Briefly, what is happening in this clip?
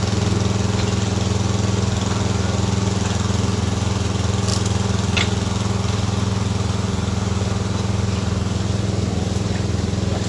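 Small engine running steadily at a constant speed.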